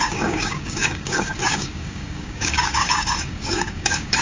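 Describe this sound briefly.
Metal spoon stirring and scraping thick palm sugar caramel in a metal saucepan, in bouts of strokes with clinks against the pan, over the caramel bubbling as it thickens.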